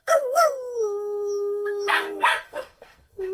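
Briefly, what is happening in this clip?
Cocker spaniel howling.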